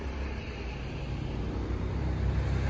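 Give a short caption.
A road vehicle approaching on a snowy street, its engine rumble and tyre noise growing steadily louder.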